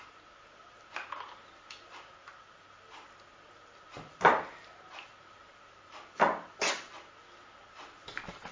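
Spoon knocking and scraping against a metal springform cake ring while spreading mayonnaise over grated egg: a few separate clinks, the loudest about four and a half seconds in and two more around six and a half to seven seconds, with smaller taps between.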